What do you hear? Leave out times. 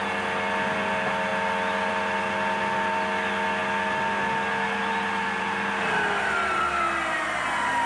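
CNC milling machine cutting a metal part with coolant spraying.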